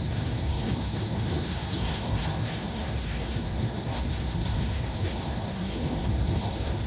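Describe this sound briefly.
Cicada calling: a steady, high-pitched, finely pulsed buzz that goes on without a break.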